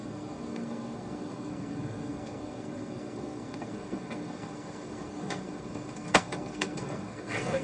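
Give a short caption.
SOR NB 12 City city bus running at low speed, heard from the driver's cab as a steady engine drone with a low hum.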